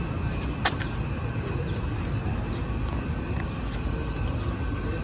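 Steady low outdoor rumble with faint, high steady tones above it; a sharp click about half a second in and fainter clicks near the end.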